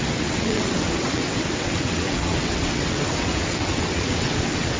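Steady outdoor ambience: an even rushing noise with a constant high-pitched hiss above it, and no distinct events.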